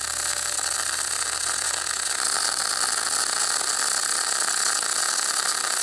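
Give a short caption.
Electric arc welding on a bumper: the arc gives a steady crackling hiss.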